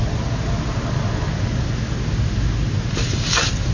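Steady low room hum, then near the end a brief rustle as a cardboard vinyl record jacket is turned over in the hands.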